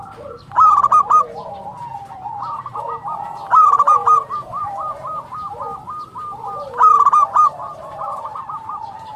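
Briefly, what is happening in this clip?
Several zebra doves (perkutut) cooing at once in overlapping staccato phrases.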